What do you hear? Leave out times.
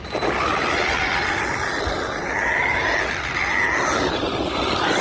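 Brushless electric RC buggy running on loose gravel, its motor whining up and down in pitch as it speeds up and slows.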